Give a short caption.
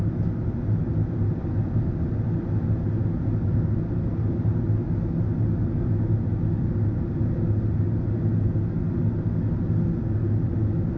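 Steady cabin drone of a Boeing 777-300ER in flight, heard inside the cabin: the GE90 engines and rushing airflow make an even, low-pitched roar that does not change.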